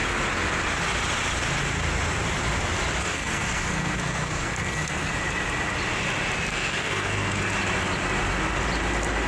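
Steady roadside traffic noise, with the low hum of passing vehicles growing louder about six and a half seconds in.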